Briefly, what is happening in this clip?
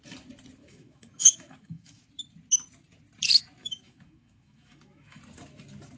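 Caged albino ringneck parakeets giving a few short, sharp, high-pitched calls.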